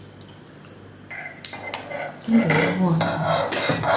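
Cutlery and dishes clinking and clattering, starting about a second in.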